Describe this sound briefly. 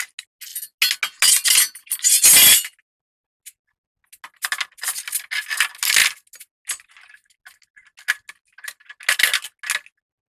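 Scattered knocks, clicks and rattles of a car's metal dashboard cross member being worked loose and lifted out.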